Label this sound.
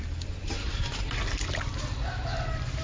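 rooster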